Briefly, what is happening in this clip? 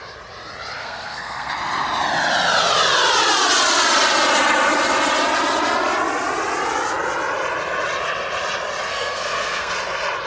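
A KingTech K70 G4+ model jet turbine in an RC T-45 jet flying past with a whine and rush of air.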